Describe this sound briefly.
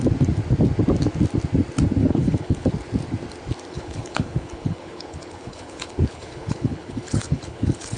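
Bubble-wrap packaging handled close to the microphone.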